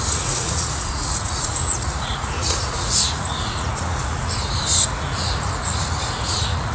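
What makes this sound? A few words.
hay rustling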